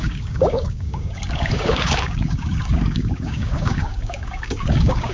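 Sea water lapping and trickling against a kayak hull, under a steady low rumble of wind on the microphone.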